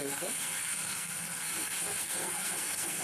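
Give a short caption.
Spiced mashed eggplant (bharit) frying in an oiled pan with a steady sizzle while a spatula stirs it.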